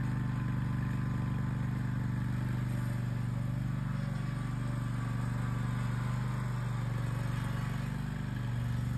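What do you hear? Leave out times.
Zero-turn riding mower's engine running steadily as it drives across the lawn.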